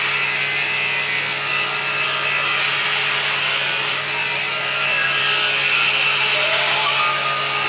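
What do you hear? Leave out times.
Steady buzzing hum and hiss from a pot of oyster mushrooms boiling on an induction hob.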